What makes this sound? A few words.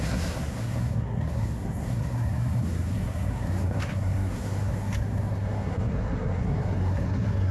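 road traffic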